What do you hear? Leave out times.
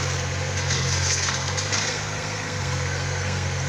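Kobelco mini excavator's diesel engine running steadily while its bucket knocks down a brick wall, with repeated crashes and clatter of falling bricks and masonry.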